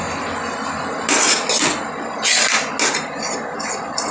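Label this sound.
spoon in pot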